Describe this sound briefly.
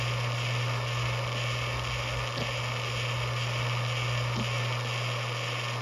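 Maxtor DiamondMax 17 160GB 7200 RPM hard drive running with a steady low buzz, which is normal for this model, and a few faint scattered ticks.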